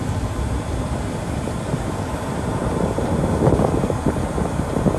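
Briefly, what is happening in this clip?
Pickup truck on the move: a steady low rumble of road noise with scattered light knocks and rattles.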